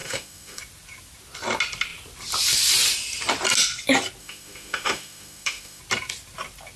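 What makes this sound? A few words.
plastic toy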